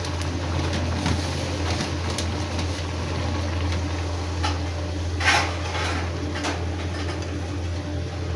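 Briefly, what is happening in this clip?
Hot oil sizzling and crackling around an aloo puri deep-frying in a kadhai.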